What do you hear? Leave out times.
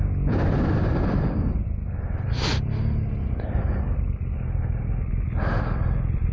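Motorcycle engine idling with a steady low hum.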